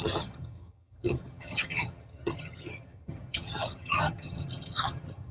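A person chewing a mouthful of food close to the microphone, with irregular short, sharp bites and a pause about half a second in.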